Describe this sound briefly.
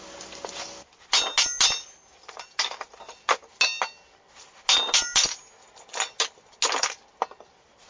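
Hammer blows driving a log down onto the blade of a homemade kindling splitter built from an old car brake disc.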